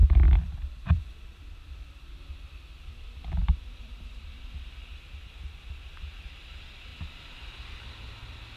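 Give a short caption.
Street traffic going by.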